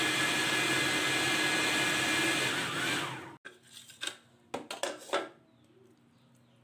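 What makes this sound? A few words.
food chopper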